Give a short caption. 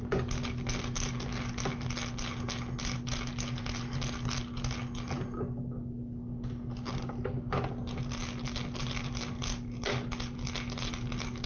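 Small handling noises from a DeWALT DW705 miter saw's trigger switch, wires and plastic handle housing as the wires are pulled off the switch: scattered light clicks, rustling and taps.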